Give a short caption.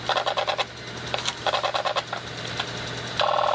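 Electromechanical telephone switching equipment at work.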